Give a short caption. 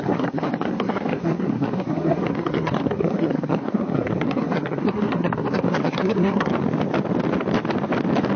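Tyre and road noise from a moving Mitsubishi Delica D5, heard through heavy wind buffeting on a microphone mounted low beside the wheel.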